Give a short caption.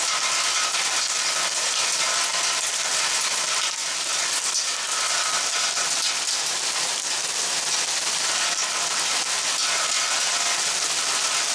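Heavy rain falling steadily in a thunderstorm, a dense even hiss of drops on surfaces.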